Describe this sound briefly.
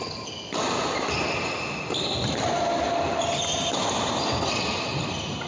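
Badminton rally sounds in a large echoing sports hall: rackets hitting the shuttlecock and shoes squeaking on the court floor.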